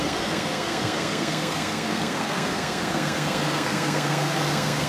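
Steady background hiss with a faint low hum, from air-handling equipment running.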